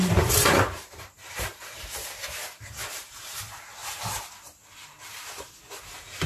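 A glass jam jar being handled with a cloth and its screw-on lid twisted shut: soft knocks, clicks and cloth rustling, with a louder knock and rustle about half a second in.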